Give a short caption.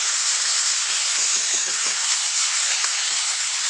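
Tomatoes sizzling in hot ghee with garlic-ginger paste in a frying pan as they are tipped in and stirred with a wooden spatula.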